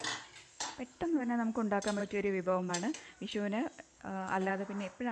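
Metal clinks and clatter from an opened aluminium pressure cooker as it is handled, with a sharp clink near the end. A woman's voice runs through most of it.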